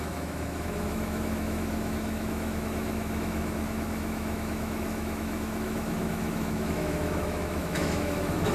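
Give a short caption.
Diesel engine of a Dynapac 250 single-drum road roller running steadily, heard through a car's windscreen.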